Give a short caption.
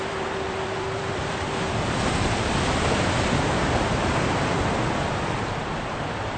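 Sea waves surging and washing on the shore.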